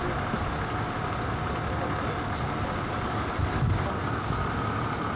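Steady rumble of idling vehicle engines and street traffic, with a faint steady hum and a single low thump about three and a half seconds in.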